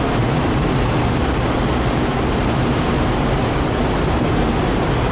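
Steady, even hiss of room tone with no speech, with one faint tap about four and a half seconds in.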